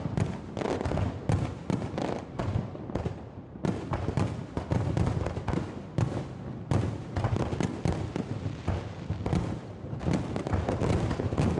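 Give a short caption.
Aerial fireworks display: a rapid, unbroken string of shell bursts and bangs, many overlapping.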